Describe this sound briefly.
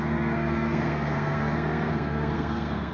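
Powered parachute's engine and propeller running on its landing approach.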